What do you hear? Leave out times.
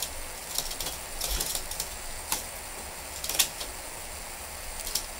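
Budgies moving about in their cage, their beaks and claws making scattered light clicks and taps at irregular intervals.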